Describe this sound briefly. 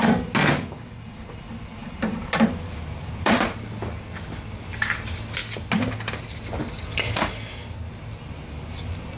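Metal tools and fittings clinking and clattering as a quick-connect air plug is unscrewed from the port of an air filter-regulator: a scattered string of sharp clinks.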